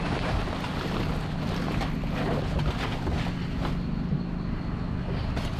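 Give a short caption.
Rear-loader garbage truck's engine running steadily close by, with plastic trash bags rustling and a plastic bin knocking as it is tipped into the hopper.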